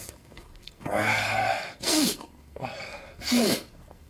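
Two sneezes about a second and a half apart, the first after a long, noisy intake of breath, the second the louder: a reaction to the heat of ghost pepper.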